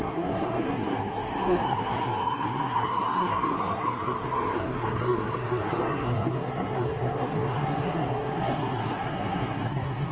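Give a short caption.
Electric multiple unit train pulling out and accelerating: its traction motors give a whine that climbs slowly in pitch over a steady rumble of wheels on rails.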